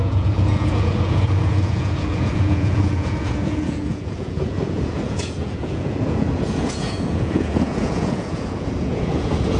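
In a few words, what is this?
freight train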